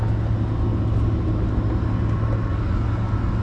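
Boat engine idling: a steady low hum with some noisy rush over it.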